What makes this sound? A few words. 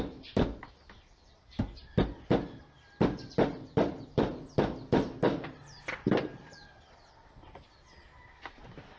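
hammer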